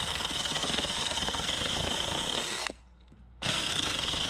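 Taranzy mini cordless electric chainsaw running and cutting through a thin branch, a steady high-pitched whine. The sound stops abruptly for under a second about three seconds in, then runs again.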